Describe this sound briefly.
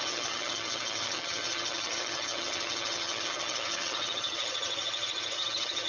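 Metal lathe running, turning down the head of a stainless steel cap head bolt held in its chuck: a steady motor hum and whir.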